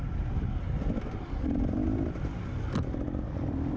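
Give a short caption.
Enduro motorcycle engine being ridden hard off-road, its revs rising and falling again and again with the throttle and gear changes.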